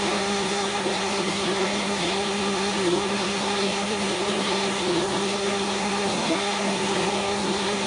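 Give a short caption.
Metal lathe running steadily, turning down the outside diameter of a round-stock puller plate.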